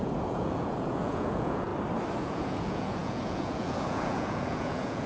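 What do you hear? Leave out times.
Steady rushing roar of ocean surf and wind on the microphone.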